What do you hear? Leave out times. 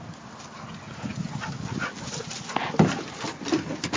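Two dogs playing, their breathing and scuffling coming in short busy stretches.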